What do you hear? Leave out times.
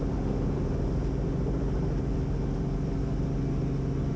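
Helicopter engine and rotor noise, a steady drone with a constant low hum.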